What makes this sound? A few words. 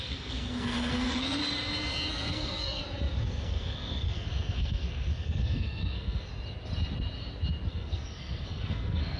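drone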